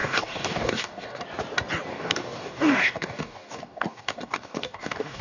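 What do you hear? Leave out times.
A spear being twirled fast, with swishes and many irregular sharp knocks and clicks, over scattered shouts from the spectators.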